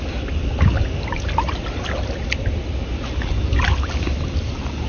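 Pool water splashing and lapping as a swimmer moves through it, with a few brief small splashes over a low, uneven rumble.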